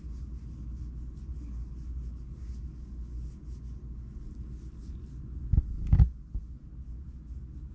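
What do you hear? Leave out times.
Scottish Fold cat purring as a steady low rumble while its chin is scratched.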